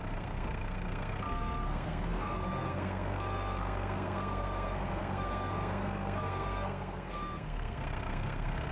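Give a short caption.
Truck engine running while manoeuvring, its speed rising and falling a few times. A reversing beeper sounds in runs of regular high beeps, and a few short sharp noises, likely air brakes, cut in.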